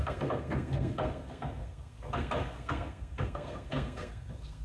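Sleeper bunk door on a Peterbilt 379 being fitted into its opening by hand: irregular clunks and rattles of metal, two or three a second, as the door and its hardware knock against the frame.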